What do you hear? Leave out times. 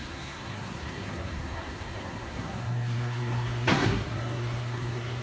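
Industrial machinery running: a steady noisy hiss broken by several sharp clanks.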